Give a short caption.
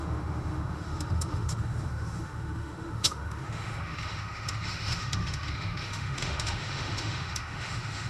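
Engine and road rumble heard from inside a moving car's cabin, low and steady, with a few faint clicks.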